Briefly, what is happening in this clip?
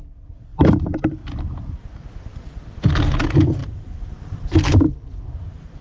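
Irregular rustling and clunks as a 4L60E transmission case is handled and turned over on a plastic tarp.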